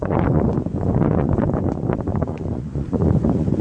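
Wind buffeting the phone's microphone: a loud, uneven low rumble that rises and falls with the gusts.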